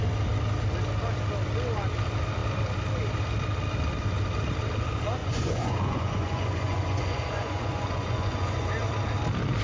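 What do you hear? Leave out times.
Supercharged Ford F-150 engine idling steadily, heard close up at the open engine bay.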